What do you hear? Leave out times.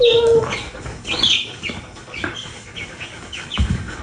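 Baby chick peeping over and over.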